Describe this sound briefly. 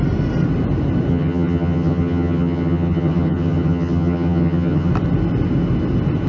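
Steady cabin roar inside a Boeing 737-900 in flight, heard from a window seat over the wing: its CFM56 turbofan engines and the airflow over the fuselage, with a few faint steady whining tones above the low rumble.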